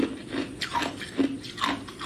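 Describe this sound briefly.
Hard clear ice being bitten and chewed close to the microphone: a steady run of sharp crunches and cracks, one after another.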